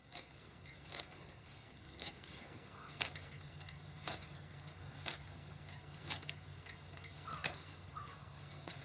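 Carrot being sliced against an upright iron floor blade: a string of crisp, irregular clicks, roughly two a second, one for each cut, over a faint low hum.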